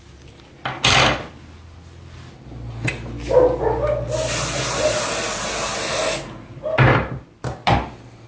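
Aerosol hairspray (Volumax mega-hold) sprayed onto hair in one steady hiss about two seconds long, a little past the middle. A few short, sharp rustling knocks come before and after it, one about half a second in and two near the end.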